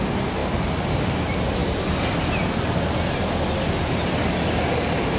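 Wind buffeting the microphone: a steady low rumble with no breaks.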